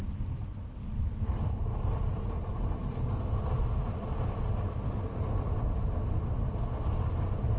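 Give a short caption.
Wind rushing over the microphone and the rolling hum of a knobby fat-bike tyre on asphalt, a steady rumble with a faint droning tone.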